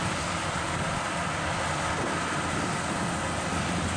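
Diesel engines of a Kubota rice combine harvester and the small tractor cart beside it, running steadily at an even level with a low, rapid pulse.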